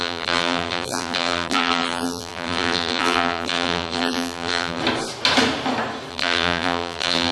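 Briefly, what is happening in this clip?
Sewer inspection camera's push cable being fed by hand down a drain line.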